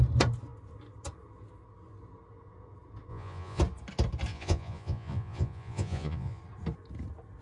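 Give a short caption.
Tape measure and marker handled against an aluminium diamond-plate wall.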